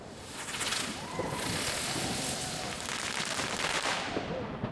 outdoors, new years eve at midnight: church bells, fireworks, people